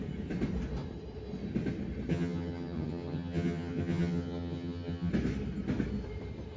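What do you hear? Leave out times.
Freight train of loaded flatcars rolling past: a steady rumble of steel wheels on rail, rising and falling in waves, with repeated clacks as the wheelsets cross rail joints.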